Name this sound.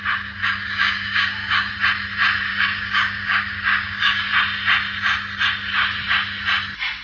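model locomotive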